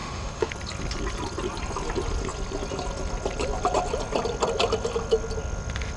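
Water poured from a plastic bottle into a kettle for tea, a steady trickling pour that starts about half a second in and stops about five seconds in.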